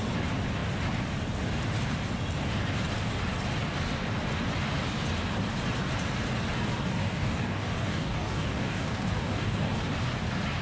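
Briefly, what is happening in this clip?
A Superbob-style fairground ride running, heard from a seat in one of its taxi cars: a steady loud rumble of the cars travelling round the track.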